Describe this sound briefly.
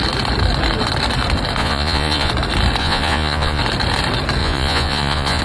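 Wind buffeting the phone's microphone outdoors, a steady rumbling hiss, with faint footsteps on brick paving.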